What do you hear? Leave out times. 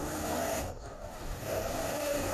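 RC crawler's brushed 550 electric motor and gear drivetrain whining under throttle, the pitch rising and falling as the throttle changes.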